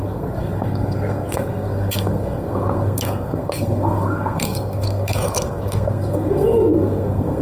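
Close-up mouth sounds of a person chewing a soft, wet paste of brown clay mixed with water, with scattered sharp wet clicks and no crunch. A short hum comes near the end.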